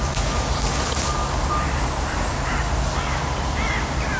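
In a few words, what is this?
bird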